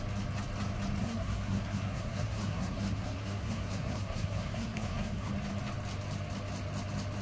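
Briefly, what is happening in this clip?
Three-blade ceiling fan running at speed: a steady, unbroken low hum from its motor.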